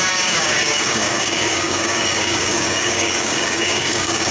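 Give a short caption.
Cyclone 250 W, 24 V bottom-bracket e-bike motor running its chain drive under throttle.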